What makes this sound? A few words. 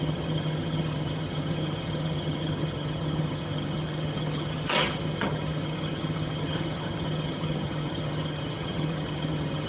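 spatula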